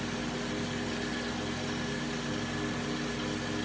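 Steady hum of a running motor or appliance, an even drone with a low pitch that holds unchanged.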